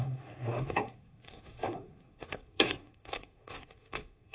Sound effects > Objects / House appliances
Stirring up the insides of a fireplace with a metal rod A-B
Subject : Moving the ash of a fireplace with a metal rod. Date YMD : 2025 04 19 Location : Gergueil France. Hardware : Tascam FR-AV2, Rode NT5 A-B Weather : Processing : Trimmed and Normalized in Audacity.